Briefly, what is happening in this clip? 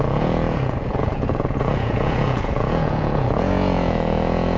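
Off-road vehicle engine running loudly under load, its pitch rising and falling several times as the throttle is opened and closed, with scattered knocks over it.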